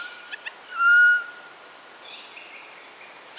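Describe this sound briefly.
Eurasian jay (Garrulus glandarius) calling.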